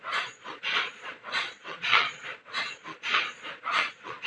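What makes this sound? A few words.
panting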